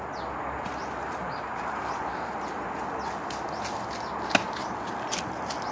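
Steady outdoor background hiss with a bird's short repeated chirps, about two a second, that stop about half a second in; two sharp knocks come around four and five seconds in.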